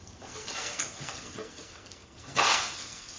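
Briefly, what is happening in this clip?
Dry leaves being swept with a push broom and scraped up with a plastic dustpan on brick paving.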